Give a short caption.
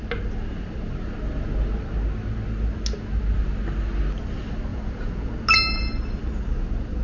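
Beer poured from a can into wine glasses, splashing into the glass.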